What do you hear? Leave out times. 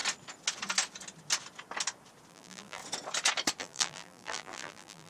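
Steel chain clinking and rattling as it is handled and hooked around a steel frame rail.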